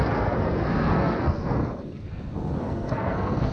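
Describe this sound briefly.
Skis hissing and scraping through fresh powder snow in rushes that rise and fall with each turn, with wind on the camera microphone.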